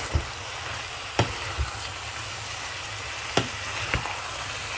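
Beef mince and vegetable sauce sizzling in a frying pan as boiled fusilli pasta is stirred in with a spatula, with a few short knocks of the spatula against the pan.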